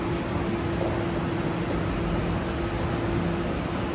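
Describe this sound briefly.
Tokyo Metro Marunouchi Line 2000-series train standing at the platform with its air conditioning and onboard equipment running: a steady rush of noise with a low, even hum.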